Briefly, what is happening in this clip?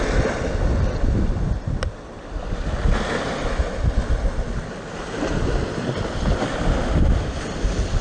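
Small sea waves breaking and washing up on a sandy, boulder-strewn beach, with wind buffeting the microphone in gusts.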